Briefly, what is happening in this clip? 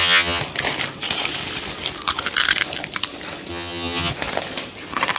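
A child chewing instant noodles with his mouth close to the microphone, making irregular clicks and crunchy mouth sounds.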